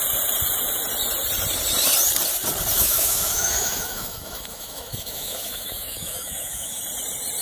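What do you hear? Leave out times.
Tamiya Clod Buster RC monster truck driving on dirt: the high-pitched whine of its electric motors and gearboxes, swelling and fading as it speeds up and slows down.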